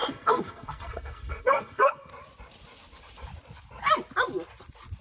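American Bulldog barking: six barks in three pairs, one pair near the start, one about two seconds in and one about four seconds in.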